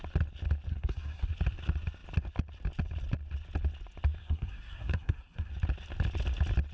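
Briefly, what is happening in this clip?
Mountain bike riding fast down a rough dirt forest trail, heard as steady clatter and rattle from the bike over the ground, under a heavy low rumble of wind buffeting the camera microphone.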